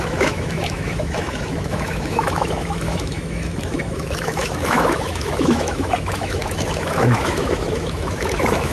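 Small waves lapping and sloshing against a rocky shore, a steady wash with a few faint splashes.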